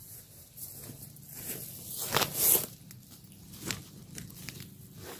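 Close rustling and scraping of a hand handling a shoulder bag and its strap in the grass beside the microphone. The sounds come as scattered short rustles and clicks, loudest about two to two and a half seconds in.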